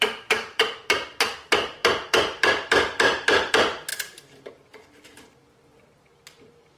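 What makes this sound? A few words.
hammer and chisel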